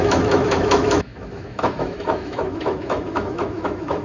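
Domestic electric sewing machine stitching fast through fleece, a steady motor hum with rapid needle strokes, stopping abruptly about a second in. After it stops come quieter, irregular light clicks.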